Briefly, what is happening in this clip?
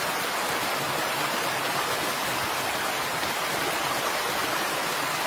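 Shallow jungle stream running over rocks.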